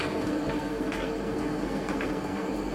Rue du Moulin, Lugy, France - Moulin de Lugy - Intérieur
Moulin de Lugy - côte d'Opale
Roue Hydraulique
ambiance intérieure.
France métropolitaine, France